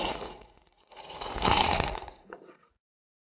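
Hand-held spice grinder being twisted over a saucepan: two scratchy grinding bursts of about a second each, with a small click near the end of the second.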